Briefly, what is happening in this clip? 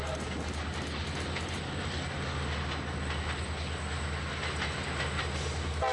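Diesel freight locomotives running as they approach, with a steady low engine rumble and some wheel noise on the rails.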